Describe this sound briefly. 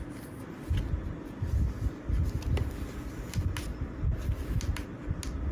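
Handling noise from a plastic battery clip fan, switched off, being lifted and turned over by hand: irregular soft bumps with a few sharp plastic clicks.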